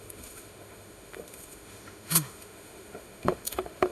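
Plastic water bottle handled while drinking from it: one sharp crackle of the plastic a couple of seconds in, then a few quick clicks near the end.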